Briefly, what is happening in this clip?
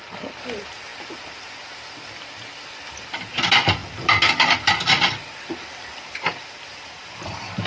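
Sweet-potato pastries deep-frying in a pan of hot oil, with a steady sizzle.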